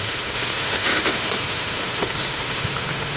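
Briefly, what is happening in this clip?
Sauce sizzling in a wok while a metal ladle stirs it, the ladle scraping and clicking against the pan many times.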